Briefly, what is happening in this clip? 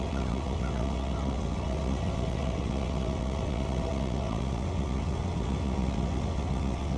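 Engine of a Dingo compact utility loader idling steadily, an even mechanical drone with a constant pitch.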